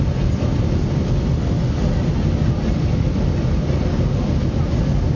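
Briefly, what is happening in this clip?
Steady cabin noise of an airliner on approach to land: the jet engines and rushing air heard from inside the passenger cabin, deep and unbroken.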